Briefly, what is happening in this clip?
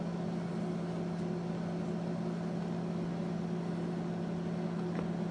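A steady low electrical or fan hum over an even hiss, with a couple of faint light ticks from handling.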